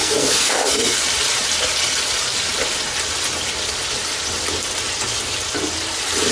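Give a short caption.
Chopped tomatoes sizzling in oil in a non-stick pot, with a wooden spoon stirring and scraping through the sauce.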